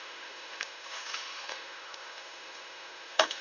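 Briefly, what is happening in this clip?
Cooking utensils clicking and tapping lightly against a pot over a faint steady hiss.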